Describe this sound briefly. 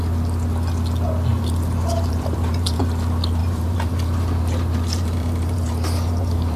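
Close-up eating sounds: chewing, small mouth smacks and fingers handling grilled chicken and rice, heard as scattered short clicks. Under them runs a steady low hum, the loudest sound throughout.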